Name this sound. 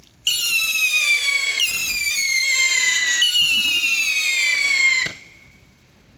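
firework rocket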